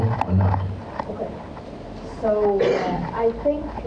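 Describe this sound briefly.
Brief indistinct voice sounds in a lecture room.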